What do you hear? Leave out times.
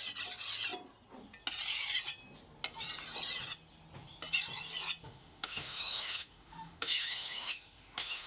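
Hand-forged steel cleaver blade being sharpened on a flat whetstone.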